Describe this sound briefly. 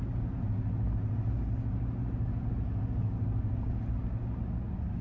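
Steady low rumble of a moving vehicle heard from inside the cabin: engine hum and tyres on the paved road.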